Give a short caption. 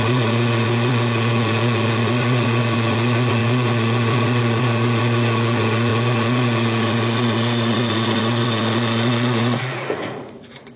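Metal lathe starting up and running at a steady speed, with an even motor hum, while it takes a light 2-thou cut on a small turned lifter for a model radial engine.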